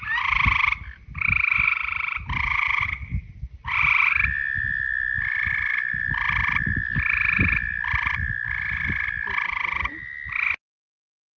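Frogs calling at night: short trilled calls repeated about once a second, with one long steady trill running through the middle for about five seconds. A low rumble sits underneath.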